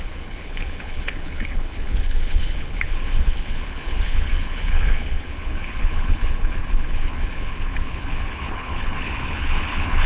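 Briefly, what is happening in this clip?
Mountain bike rolling fast down a singletrack of dry fallen leaves and loose stones.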